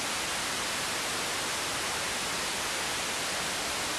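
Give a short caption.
Loud, even hiss of analog TV static (video snow) on an old videotape recording.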